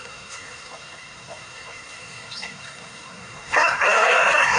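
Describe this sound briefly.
Aseel chickens clucking and calling.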